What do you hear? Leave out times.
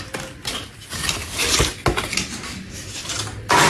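Cookware and packaging being handled: a stainless-steel mesh sieve and a frying pan knocking lightly.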